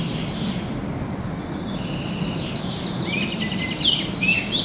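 Forest ambience with small songbirds chirping and singing faintly in the background, their short high phrases coming more often after about three seconds in.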